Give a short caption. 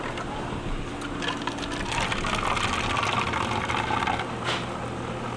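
Bean-to-cup coffee machine brewing: a steady machine hum.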